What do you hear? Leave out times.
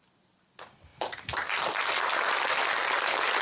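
A room full of people applauding.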